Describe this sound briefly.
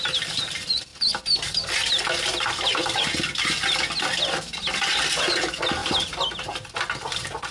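Domestic ducklings peeping.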